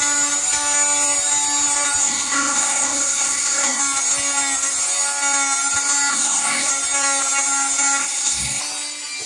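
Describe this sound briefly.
Small electric power tool running with a steady high whine, its pitch dipping slightly now and then under load.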